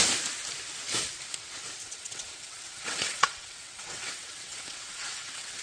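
Irregular rustling and crunching sounds, spaced about a second apart, with a sharp snap about three seconds in.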